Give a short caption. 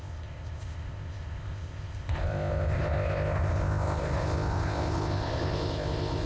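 Bobcat 763 skid-steer loader's diesel engine running under way.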